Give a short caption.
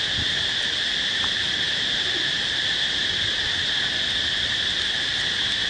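Insects droning in a steady, unbroken high-pitched chorus.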